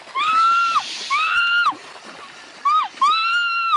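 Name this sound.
monkey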